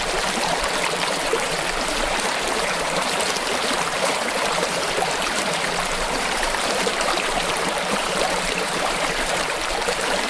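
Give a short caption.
Shallow creek flowing over rocks: a steady rush of running water.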